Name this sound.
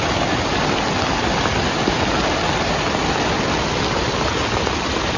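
rushing water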